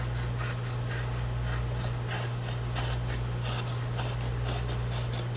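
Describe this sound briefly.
Scissors cutting through excess canvas cloth.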